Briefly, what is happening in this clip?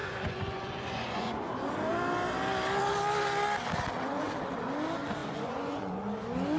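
Two drift cars in a tandem run, their engines revving up and down hard as they slide sideways, with tyres squealing under a steady hiss.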